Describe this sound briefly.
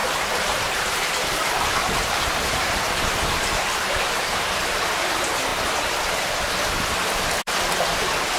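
Steady rushing of water from a cave stream.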